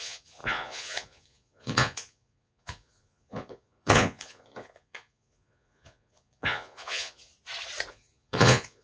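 Hollow plastic tubes, elbow connectors and clamps of a Q-Snap cross-stitch frame being picked up, knocked together and set down on a wooden desk: a run of short knocks and scrapes at irregular intervals.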